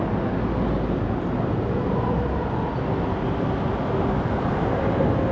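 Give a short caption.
Steady traffic noise on a busy city street: running vehicle engines and tyre noise.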